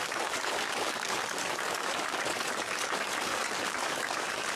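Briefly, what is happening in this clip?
A large crowd applauding, many hands clapping at a steady level without a break.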